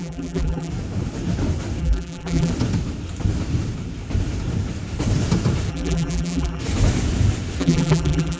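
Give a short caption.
Passenger train running at speed, heard from inside a carriage at the window.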